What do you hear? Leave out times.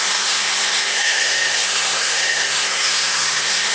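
Electric angle grinder with an abrasive disc grinding a monkeypod wood carving blank: a continuous rasping hiss over the motor's whine, which wavers in pitch as the disc is pressed into the wood and eased off.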